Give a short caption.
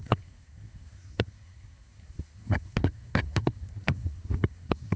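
Low rumbling noise right on the phone's microphone, starting suddenly.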